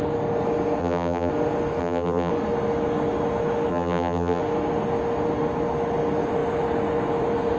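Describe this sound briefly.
Cabin noise of a moving electric commuter train: a steady running rumble with a constant hum tone and a fainter tone that pulses on and off regularly.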